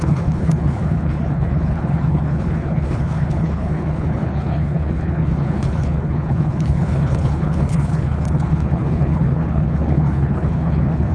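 Steady cabin drone of a Boeing 737-800 in flight, the CFM56 engines and airflow heard from inside the cabin as a low, even hum. Faint crinkles of a paper bag handled close by.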